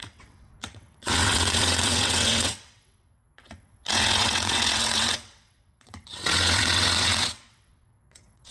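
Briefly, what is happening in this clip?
Small zip gun running in the bolts of a beadlock ring.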